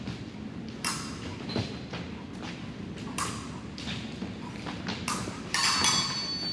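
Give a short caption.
Fencers' footwork thudding and knocking on a metal piste during a bout.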